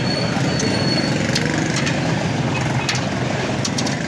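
A steady low rumble, with a few light metal clinks of a ladle against steel serving bowls.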